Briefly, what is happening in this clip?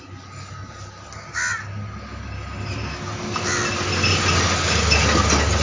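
Crows cawing.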